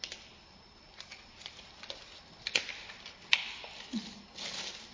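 Light scattered clicks, taps and soft plastic rustling from hands handling a paper-and-plastic medicine sachet over a plastic bag, with two sharper clicks midway and a brief low hum-like sound about four seconds in.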